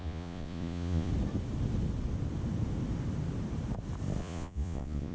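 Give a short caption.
Wind buffeting the camera microphone over the steady wash of ocean surf.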